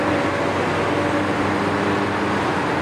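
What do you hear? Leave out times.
Hitachi 470 excavator's diesel engine and hydraulics running steadily under load as the machine swings and works its demolition attachment.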